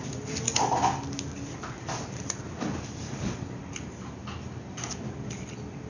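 Light scattered taps, clicks and rustles of hands handling clear sticky tape and a cardboard box, with one brief louder sound about half a second in.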